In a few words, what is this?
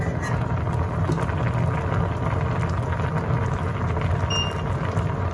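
boiling pot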